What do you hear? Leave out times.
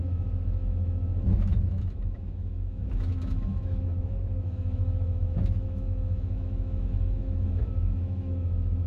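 Cat 390F L excavator's C18 diesel engine running under working load, heard from inside the cab as a deep steady rumble with a held mechanical whine, while the machine digs. Scattered sharp knocks of blasted limestone against the bucket run through it.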